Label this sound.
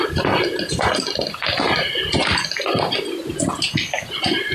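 footsteps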